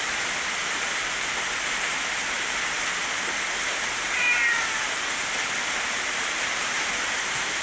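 A tabby house cat meows once, briefly, about halfway through, over a steady hiss.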